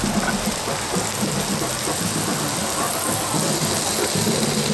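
Sausages and hedgehog mushrooms frying in butter in a small pan on a Trangia Mini stove, a steady sizzle and crackle, with a low rumble underneath.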